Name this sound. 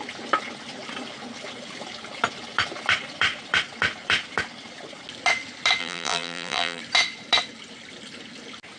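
knocking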